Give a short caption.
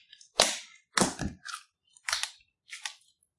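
Clear glitter slime being poked, squeezed and stretched by hand, giving off sharp, irregular pops and clicks as trapped air bursts. The pops come in quick clusters with quieter gaps between them.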